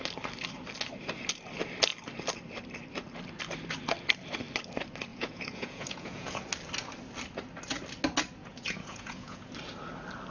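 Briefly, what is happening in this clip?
Biting and chewing crispy deep-fried breaded pork cutlet (donkatsu) close to the microphone, the fried crust giving many sharp crunches.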